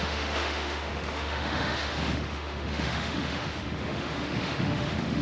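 Wind buffeting the microphone and water rushing along a sailboat's hull as it moves through the water, in uneven surges over a steady low hum.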